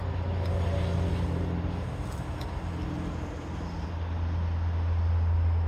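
A lighter clicks once at the start as a small metal smoking pipe is lit, over a steady low rumble that swells again after about four seconds.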